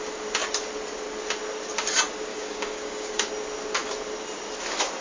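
Eggs being handled in a plastic egg tray in a refrigerator door: scattered light clicks and knocks, with a faint steady hum under them that stops about four and a half seconds in.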